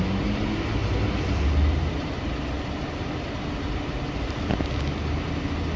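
Fire engine's diesel engine running in the station bay, rising in pitch briefly near the start and then settling to a steady low rumble.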